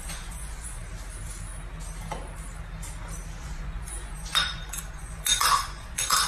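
Metal spoon clinking and scraping against a ceramic bowl as paste is scraped out, a handful of sharp clinks in the last two seconds over a low steady hum.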